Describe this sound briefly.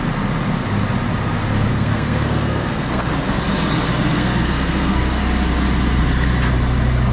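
Mercedes-AMG GT Black Series twin-turbo V8 running on a chassis dyno: held at a steady speed with the rollers turning.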